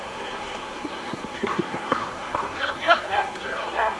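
Quick run of footfalls from cleats on artificial turf about a second in, as players sprint through a drill, then distant voices calling out.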